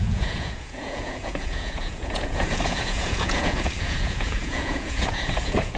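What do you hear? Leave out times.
Downhill mountain bike descending a muddy dirt track, heard from a rider-mounted camera: wind on the microphone, tyres on the dirt and the bike's irregular rattling knocks, with the rider breathing hard.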